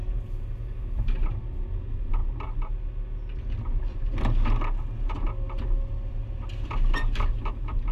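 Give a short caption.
Mini excavator's diesel engine running steadily, heard from inside the cab, with irregular clunks and clatters in groups as the bucket digs into soil and rubble.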